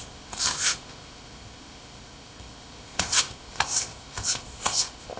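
Soft swishes of Magic: The Gathering cards being slid off one another by hand as a deck is flipped through, about seven in all, most of them in the second half.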